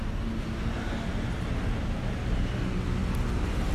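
Steady low rumble of motor-vehicle engines.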